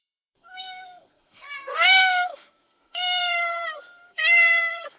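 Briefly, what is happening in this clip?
Cat meowing over and over: six meows with short gaps.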